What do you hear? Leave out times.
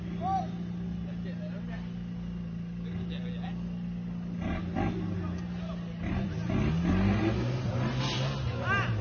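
Off-road 4x4's engine revving hard in repeated surges as it climbs a steep mud bank.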